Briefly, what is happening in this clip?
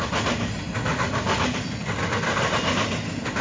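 CSX intermodal freight train passing.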